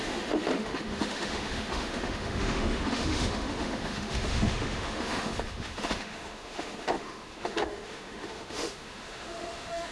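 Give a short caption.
Wind buffeting the microphone over the rumble and rattle of a mountain bike rolling along a dirt trail, with scattered clicks and knocks.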